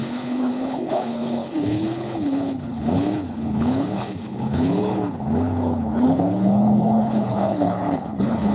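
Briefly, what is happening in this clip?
A big-horsepower lifted Jeep's engine revving hard over and over as it powers through a mud pit.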